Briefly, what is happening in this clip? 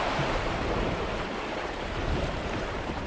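Sea waves washing steadily against the shore, with wind on the microphone.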